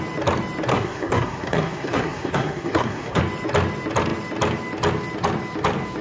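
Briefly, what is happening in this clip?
STC-105 automatic tag cutter feeding printed roll tag tape and cutting it into single tags.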